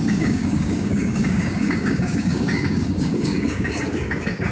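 Freight train of autorack cars rolling past at close range: a steady rumble of steel wheels on rail, with light clicks and clacks scattered through it.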